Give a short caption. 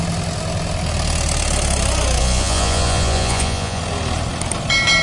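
Mahindra 585 DI tractor's diesel engine running steadily while it hauls a loaded tipping trolley.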